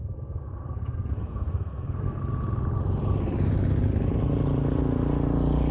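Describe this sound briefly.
A string of motorcycles riding past one after another, among them a Royal Enfield single and a Yamaha R15. Each engine grows louder as it nears.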